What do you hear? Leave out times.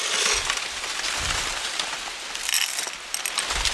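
Dry, brittle cornstalk leaves and husks rustling and crackling, in swells that rise and fall, with a few low bumps.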